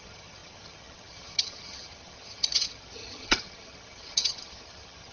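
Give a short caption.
Light handling of makeup items: a few scattered, faint clicks and taps, about half a dozen.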